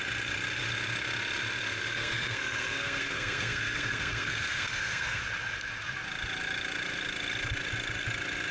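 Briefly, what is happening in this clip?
Sodi RX7 rental kart's four-stroke engine running at racing speed, its pitch rising and falling with the throttle through the corners, with a few short knocks.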